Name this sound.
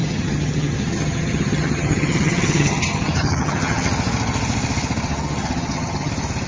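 truck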